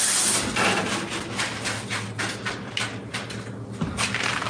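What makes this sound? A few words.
water tap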